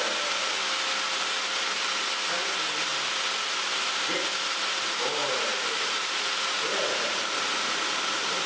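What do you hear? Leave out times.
Pet blower (high-velocity dog coat dryer) running on its highest setting.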